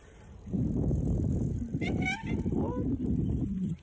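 Wind rumbling on the phone's microphone while riding a bicycle, starting about half a second in, with a few brief high-pitched sounds around the middle.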